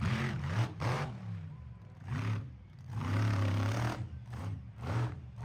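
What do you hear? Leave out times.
Monster truck engine revving hard in repeated surges.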